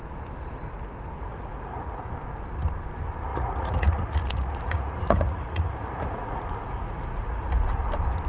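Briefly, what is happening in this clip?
Outdoor ambience with a low, gusting rumble that rises and falls and dominates the sound, and scattered sharp clicks and taps throughout.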